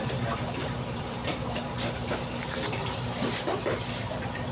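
Aquarium water trickling and splashing steadily over a low hum, with a few faint clicks and a brief louder sound a little before four seconds in.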